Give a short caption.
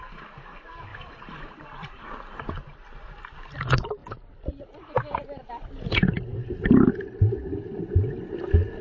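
Splashing and gurgling water from swimmers, heard by a camera at the waterline.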